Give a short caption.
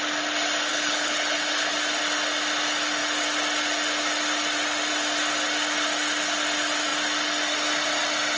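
6 kW air-cooled CNC router spindle running steadily as its carving bit cuts a wooden workpiece turning on the rotary axis: a steady tone over an even hiss.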